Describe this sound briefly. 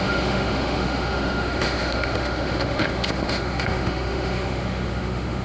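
Mercedes-Benz CL600's twin-turbo V12 idling steadily under the open hood, with a faint steady high whine over the low hum.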